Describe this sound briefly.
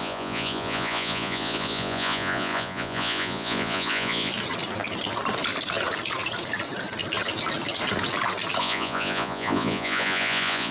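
Kitchen tap running into a stainless steel sink while fish are rinsed by hand in a plastic tub, water splashing and sloshing.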